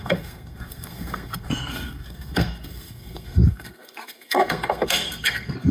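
Clicks and knocks of the caster wheel locks on an EcoFlow Delta Pro Ultra being pressed into place by hand, with a heavy low thump about three and a half seconds in and a quick run of sharp clicks around five seconds in.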